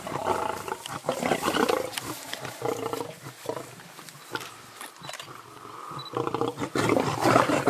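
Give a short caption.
Male lions snarling and growling in repeated bouts at a young white rhino carcass as they contest the kill.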